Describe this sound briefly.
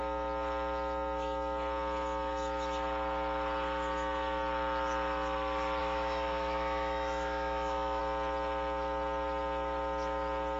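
Steady electrical mains hum: a faint, unchanging buzz made of many stacked tones.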